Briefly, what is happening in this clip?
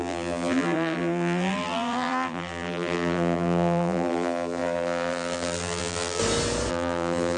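Sports car engines accelerating hard, the pitch climbing through each gear and dropping at every upshift, several times over.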